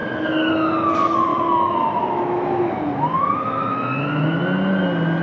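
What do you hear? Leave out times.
Fire truck siren wailing in long rising and falling sweeps.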